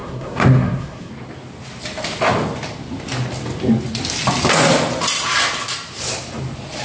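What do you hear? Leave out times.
Flexible LED strip being pressed and worked into an aluminium profile channel by hand: irregular rubbing, scraping and light knocks of the strip against the metal.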